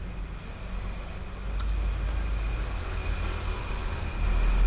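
A person sucking jelly out of a plastic jelly tube by mouth: airy breath-and-suction rumble close to a clip-on microphone, growing much louder near the end, with a few short clicks and a faint thin steady high tone.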